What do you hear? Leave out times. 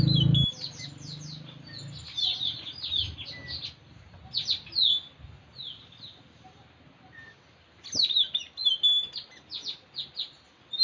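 Wild parrots known as puling or tanau calling.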